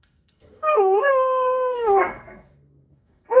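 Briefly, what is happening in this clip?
Husky-malamute mix howling in displeasure at two other dogs playing.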